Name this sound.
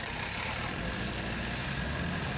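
car engine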